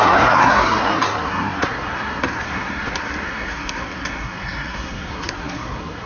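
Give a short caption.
Road traffic: cars passing on a street.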